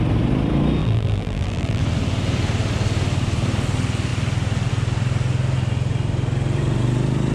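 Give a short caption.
AKT NKD 125 single-cylinder four-stroke motorcycle engine running as the bike is ridden: a low steady hum at slow speed in traffic.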